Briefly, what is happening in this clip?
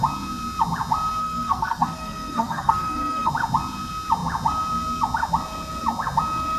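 Stepper motors of a ballscrew-converted Warco WM18 CNC mill driving the axes in short repeated moves while milling out a square pocket.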